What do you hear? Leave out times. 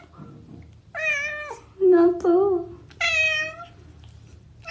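Domestic cat meowing again and again: about eight short, wavering meows.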